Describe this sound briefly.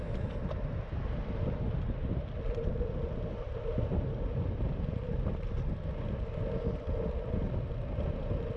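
Steady rush of wind and road noise on a bike-mounted action camera while cycling in traffic.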